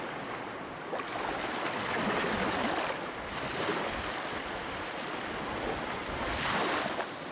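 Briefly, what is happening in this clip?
Ocean surf.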